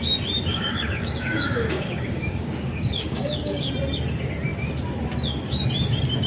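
A songbird singing in repeated phrases of quick, falling high chirps, heard three times over a low steady background.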